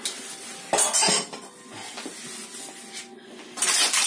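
Two sharp knocks of kitchenware on the counter about a second in, then near the end the dense crackling rustle of oven-toasted baking paper being handled around a baked empanada.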